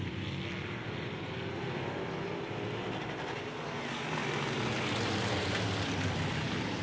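A pack of modified race cars running at speed on an oval track, many engines at once, growing louder about four seconds in as the cars come past.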